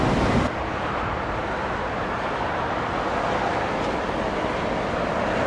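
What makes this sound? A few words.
truck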